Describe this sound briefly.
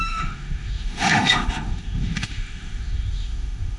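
An old painted iron gate being worked by hand.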